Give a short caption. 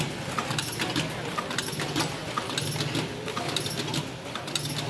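Automatic auger powder-filling pouch packing machine running.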